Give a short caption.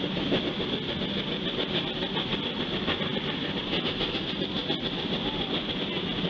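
Steady running noise of a steam-hauled passenger train in motion, heard from aboard one of its cars, with a constant high hiss over the rumble and clatter.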